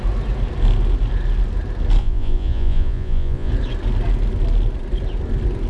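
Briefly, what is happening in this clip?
Steady low wind rumble on the microphone of a bicycle-mounted GoPro, with tyre and road noise from riding along a paved street.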